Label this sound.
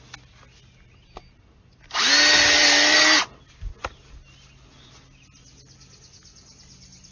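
power drill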